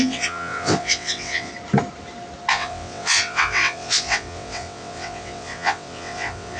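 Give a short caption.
Small plastic parts of model train brake vans being pulled apart and handled: scattered clicks, snaps and light taps against a tabletop.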